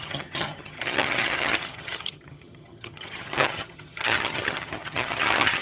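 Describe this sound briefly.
Plastic mailer envelope crinkling and rustling as it is cut open with scissors and the package inside is pulled out.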